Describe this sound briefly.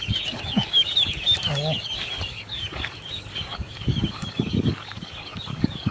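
Many ducklings peeping rapidly and without pause, a dense chorus of short, high, falling peeps.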